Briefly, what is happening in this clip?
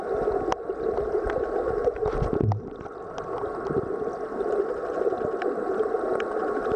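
Steady, muffled rush of moving river water heard underwater, with a few low thumps.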